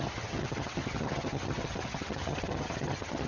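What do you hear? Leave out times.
Heavy rain falling steadily.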